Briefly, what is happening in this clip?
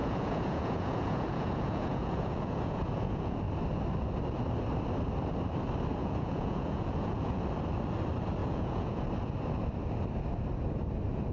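Wind rushing over the microphone as a C6 Corvette runs at track speed, with tyre and road noise underneath.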